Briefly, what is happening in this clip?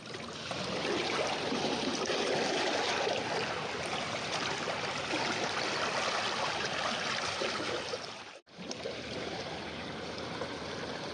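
Small waves lapping and washing at the water's edge, a steady, even water noise. It comes in several short takes.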